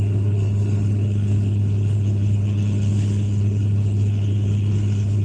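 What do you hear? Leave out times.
Cabin drone of a Bombardier Dash 8 Q400 turboprop climbing after takeoff: a loud, steady low propeller hum over engine and air noise, heard from a window seat under the wing.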